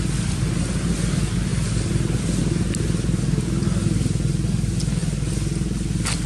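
Steady low rumble of an engine running nearby, with two brief sharp clicks, about two and a half seconds in and near the end.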